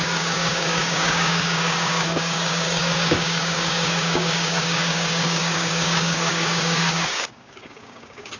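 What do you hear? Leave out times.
Random orbital sander with a dust-extractor hose, sanding rust off a cast iron table saw top with wood sandpaper.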